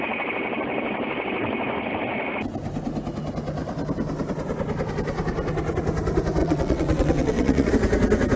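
Mil Mi-2 helicopter flying low and close, its rotor blades beating in a fast, rapid chop, with a pitch that falls slowly as it comes on. The chop sets in about two and a half seconds in, grows louder and cuts off sharply near the end, with a steadier, duller noise before and after.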